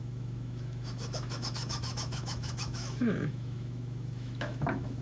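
A kitchen knife sawing back and forth through a raw pie pumpkin: quick scraping strokes, about eight a second, for about two seconds, then a couple of knocks of the knife against the cutting surface near the end.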